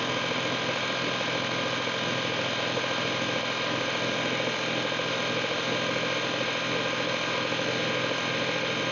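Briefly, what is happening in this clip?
Manual milling machine taking a finishing pass with a fly cutter across the face of a metal block: a steady, even mechanical running sound of the spindle and cutter at work.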